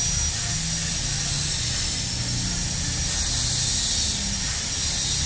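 Steady hiss with thin, high-pitched whining tones over a faint low rumble, the hiss growing brighter midway; near the end one of the high tones begins to slide down.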